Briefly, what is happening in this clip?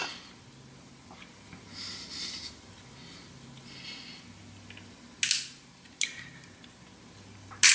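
Crab leg shell snapping and cracking as it is broken apart by hand, a handful of short sharp cracks spread through.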